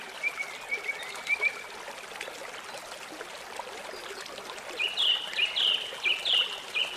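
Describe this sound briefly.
Nature ambience: a steady rushing like flowing water.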